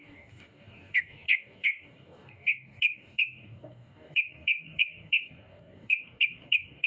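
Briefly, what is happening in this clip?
Yellow-vented bulbul giving loud, rapid 'cuk cuk' calls: quick clusters of three to five sharp chipping notes.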